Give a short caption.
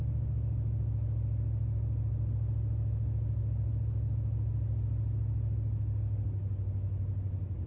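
Dodge Ram pickup heard from inside the cab while driving: a steady low engine and road drone whose pitch steps up or down a few times.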